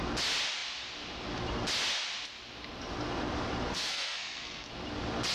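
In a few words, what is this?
rifle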